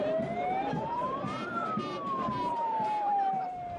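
A siren wailing: one slow rise in pitch for under two seconds, then a long, slow fall, over the voices and noise of a crowd.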